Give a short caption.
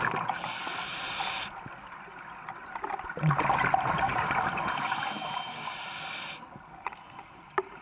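Scuba diver breathing through a regulator underwater.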